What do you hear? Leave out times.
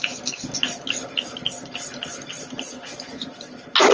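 Makeup face-mist spray bottle pumped at the face again and again.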